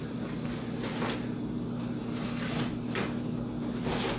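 Cardboard beer case scraping and rustling as it is dragged through a dog-door flap, in several short scrapes with a louder clatter near the end.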